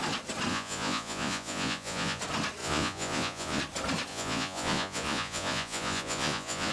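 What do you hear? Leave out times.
1903 De La Vergne 125 HP single-cylinder, four-cycle open-crankcase oil engine (20,175 cubic inches) running steadily.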